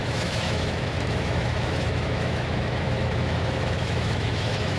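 Steady low hum with an even hiss over it: constant background machine or room noise.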